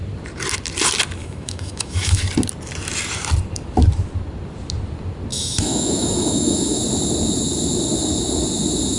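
Handheld butane torch: gas hiss starts, a sharp click lights it, and the steady jet-flame hiss runs for about four seconds before cutting off suddenly. Before that, a few seconds of crinkling, tearing handling noises.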